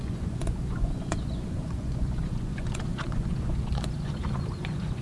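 Wood fire crackling inside a freshly built mud stove: irregular sharp pops and clicks over a steady low rumble.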